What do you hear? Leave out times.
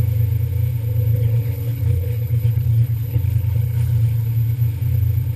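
Passenger ferry's engines running at steady cruising speed: a constant low drone with a steady hum above it.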